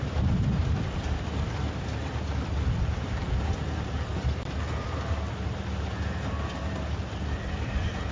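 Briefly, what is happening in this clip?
Strong wind buffeting a phone microphone in a desert dust storm: a heavy, fluttering rumble with a steady hiss above it. Faint higher calls come through now and then.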